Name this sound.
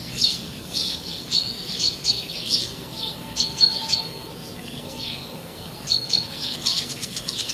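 bird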